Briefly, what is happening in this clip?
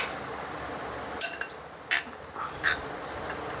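A metal spoon stirring milky sabudana kheer in a glass bowl, clinking against the glass several times.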